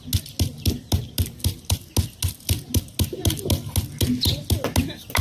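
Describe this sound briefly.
Pestle pounding green cardamom pods in a carved wooden mortar.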